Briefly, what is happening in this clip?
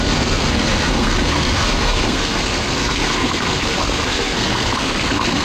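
Mountain stream running: a steady rush of water with small trickles and splashes dotted through it.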